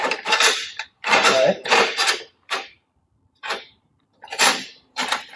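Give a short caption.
Metal hand tools, sockets and wrenches, clinking and clattering as they are set down and sorted through in a tool tray: about ten short, irregular rattles with pauses between them.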